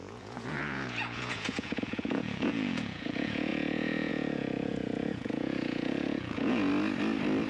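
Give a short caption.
2023 motocross bike's engine being ridden hard on a dirt track, heard from on the bike, its pitch climbing and falling back over and over as the throttle is worked through the gears.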